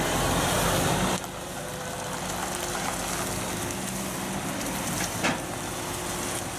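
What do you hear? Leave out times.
Engine of a 500 hp Claas Xerion 5000 tractor running steadily under load as it drives along, towing a heavy trailed drum wood chipper, a continuous drone with road and tyre noise.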